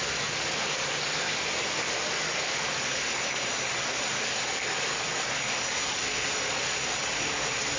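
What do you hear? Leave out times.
Small quadcopter's electric motors and propellers whirring steadily in flight: a continuous airy rush with a thin high whine on top.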